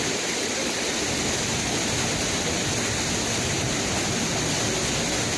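A steady rush of water: an even hiss that holds level throughout, with no separate splashes standing out.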